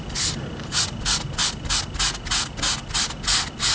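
An eraser rubbed quickly back and forth on a comic book's paper cover to lift surface dirt, about four or five short scratchy strokes a second.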